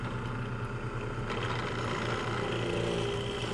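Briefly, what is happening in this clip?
Benchtop drill press switched on and running with a steady motor hum while a Forstner bit bores a countersink hole into a wooden 2x4.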